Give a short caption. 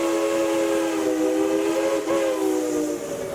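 Steam locomotive whistle sounding a chord of several notes.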